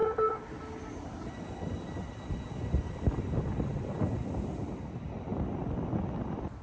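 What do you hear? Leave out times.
Toronto TTC subway train approaching and passing on open-air track.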